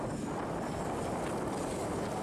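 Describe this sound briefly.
Massey Ferguson 7718 tractor and MF Hesston large square baler running while baling straw, a steady engine-and-machinery drone.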